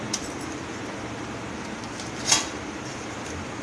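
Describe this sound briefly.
Metal kitchenware clinking.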